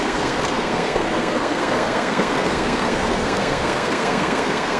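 Small, shallow stream running over rocks in a riffle: a steady, even rush of flowing water.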